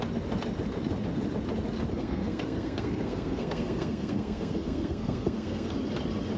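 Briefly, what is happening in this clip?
Small narrow-gauge steam locomotive pulling away with a train.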